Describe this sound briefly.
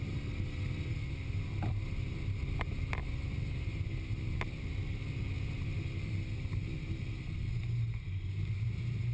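Off-road 4x4's engine running steadily as the vehicle drives up a wooded dirt trail, its pitch wavering slightly with the throttle.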